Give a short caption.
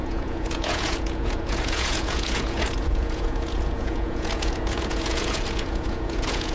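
Clear plastic bags crinkling and rustling in bursts as folded jerseys are handled, slid into and pulled out of their bags.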